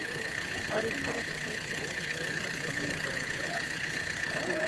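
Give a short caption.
Jeep-mounted mobile water filtration unit running steadily, a constant machine hum with a high-pitched whine, under the murmur of many voices.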